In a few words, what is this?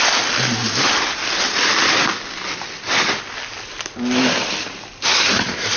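footsteps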